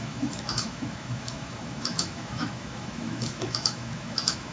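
Computer mouse clicking: about a dozen short, sharp clicks, several in quick pairs, faint over room tone.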